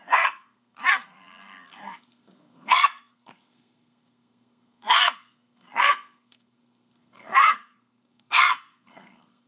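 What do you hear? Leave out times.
Beagle puppy barking: about seventeen short, sharp barks in bunches with pauses between.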